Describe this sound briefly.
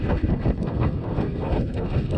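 Husky running with a harness-mounted action camera: fast, irregular thudding of her paws and the jostling camera, with wind on the microphone.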